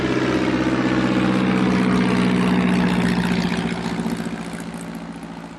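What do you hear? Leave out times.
Propeller aircraft engine passing by.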